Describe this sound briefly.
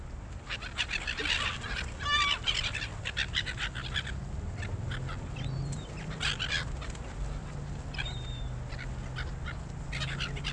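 A flock of gulls calling.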